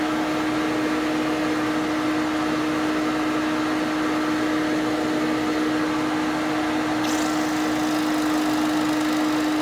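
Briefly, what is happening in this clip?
Drill press motor running steadily with a strong hum.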